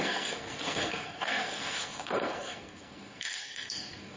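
Cardboard box being opened by hand: the lid flap lifted and the cardboard rustling and scraping, with several sharp clicks and knocks, the loudest about three and a half seconds in.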